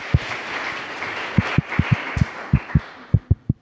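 Audience applauding at the end of a talk, dying away over the last second, with a few low thumps near the end.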